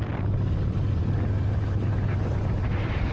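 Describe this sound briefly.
Loud wind buffeting on the microphone over a steady low engine hum.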